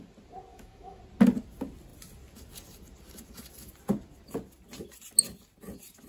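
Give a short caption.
Irregular clicks, knocks and clatter of hand tools and plastic parts as a motorcycle's air-vent panels and fuel tank are taken off, with a few sharper knocks standing out.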